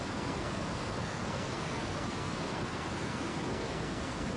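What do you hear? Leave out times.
Fast mountain river rushing over rocks in white-water rapids: a steady, even rush of water with no breaks.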